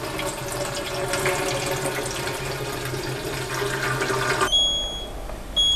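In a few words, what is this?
water pouring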